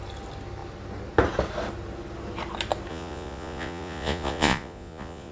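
Water pouring from a plastic jug into a glass blender jar of chopped chilies and shallots. A sharp knock comes about a second in, followed by light clicks and knocks of plastic on glass as the blender's plastic lid is handled and pressed onto the jar, most around four seconds in.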